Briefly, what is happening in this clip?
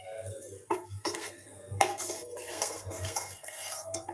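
A spoon stirring a thin milky mixture in a stainless-steel saucepan, clinking and scraping against the pan at irregular intervals.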